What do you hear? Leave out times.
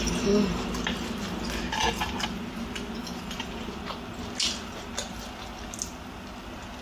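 Metal spoon clinking and scraping against a ceramic soup bowl, with close-miked eating sounds from spoonfuls of pho broth and beef.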